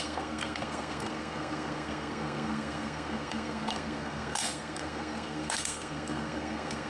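Scattered metal and plastic clicks and clinks as the blade is changed on a Craftsman cordless oscillating multi-tool: the stock blade comes off and a square Qbit drywall cutter blade is fitted to the tool head. Several sharper clicks come about four and a half and five and a half seconds in, over a steady low hum.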